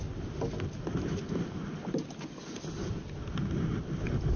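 Wind rumbling on the microphone, with scattered knocks and clicks from a landing net and its pole being handled against a wooden dock railing as a netted carp is lifted in.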